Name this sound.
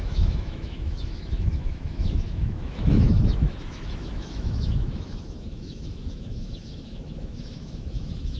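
wind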